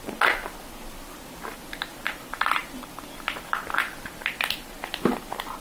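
Kinder Joy egg's plastic toy capsule being unsealed and handled: the lid seal crinkles as it is peeled off, with one sharp crackle about half a second in, then scattered light crinkles and plastic clicks as the small toy pieces are picked out.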